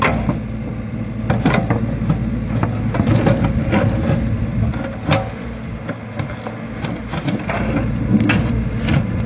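Bobcat E42 mini excavator running steadily while its bucket pries up and breaks a concrete slab, with repeated sharp cracks and scrapes of concrete; the loudest crack comes about five seconds in.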